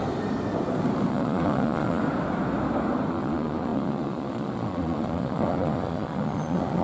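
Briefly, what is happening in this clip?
Iyotetsu Moha 5000-series low-floor tram running toward the listener on street track over steady road-traffic noise.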